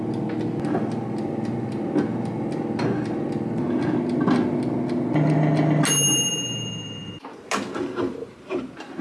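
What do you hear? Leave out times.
Oven-type air fryer running with its rotisserie basket of chestnuts turning: a steady motor and fan hum with light ticking.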